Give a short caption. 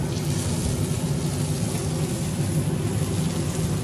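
Steady low rumble of a gas grill running, with peach halves cooking on its grate.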